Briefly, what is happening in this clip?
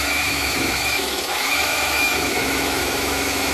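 Electric fillet knife running steadily as it slices a fillet off a yellow bass.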